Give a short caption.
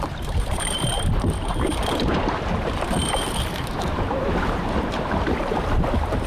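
Kayak paddling in the sea: the paddle splashes and water sloshes against the boat, with wind buffeting the microphone.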